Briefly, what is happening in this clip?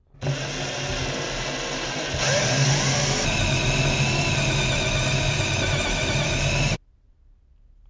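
Metal clicks and knocks as a hex nut is set and clamped in a small steel drill-press vise.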